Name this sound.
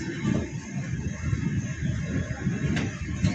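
train brakes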